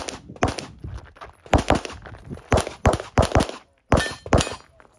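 Walther PDP SF 9 mm pistol fired rapidly: about a dozen sharp shots in quick pairs and strings of three or four, with short pauses between the strings.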